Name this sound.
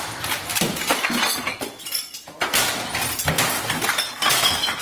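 smashing objects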